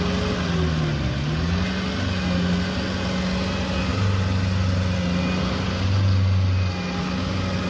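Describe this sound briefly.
Caterpillar 249D compact track loader's diesel engine running steadily at working throttle while it grades dirt, with a few light clanks.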